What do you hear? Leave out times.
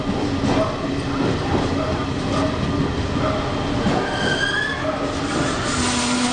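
Regio Express train hauled by an FS Class E.464 electric locomotive rolling past along the platform: continuous wheel clatter and rumble on the rails.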